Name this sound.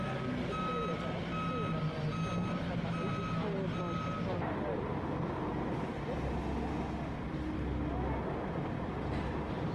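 reversing alarm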